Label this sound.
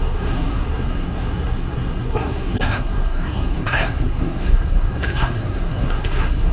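bread hook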